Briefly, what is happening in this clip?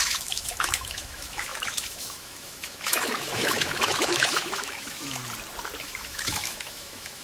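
Paddle strokes in river water from a small boat: irregular splashes and trickling as the blade dips, pulls and lifts out.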